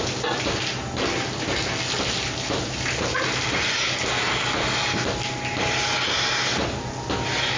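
Two people struggling on dry, flattened corn stalks: the stalks crackle and rustle under them, with loud breathy gasps swelling about three and a half and six seconds in.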